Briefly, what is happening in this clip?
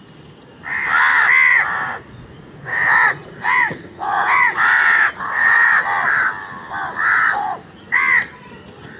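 A flock of house crows cawing while squabbling over food: short caws in overlapping clusters, with a couple of brief lulls between them.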